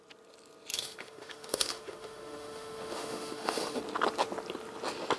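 A person chewing a mouthful of ground beef with crisp air-fried egg-white noodles, crunching from about a second in. A steady hum runs underneath.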